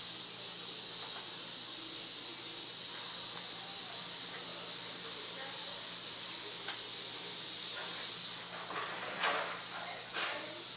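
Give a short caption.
Dental suction hissing steadily over a low electrical hum.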